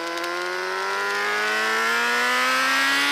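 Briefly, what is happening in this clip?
Motorcycle engine at track speed.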